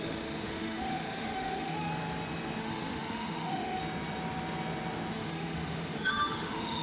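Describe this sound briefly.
KRD MCW 302 diesel railcar with its Cummins NT855-5R engine running at the platform.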